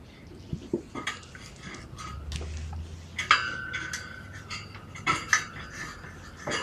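A series of sharp clinks and rattles like dishes or metal knocking together, the loudest about three and a half seconds in with a brief ringing tone after it, and a few more near the end.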